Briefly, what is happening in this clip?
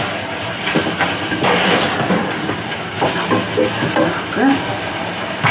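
Wooden spatula stirring and scraping frying onions and mutton in an aluminium pressure cooker, with a few short knocks and clatters against the pot.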